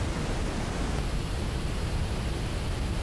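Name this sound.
pink noise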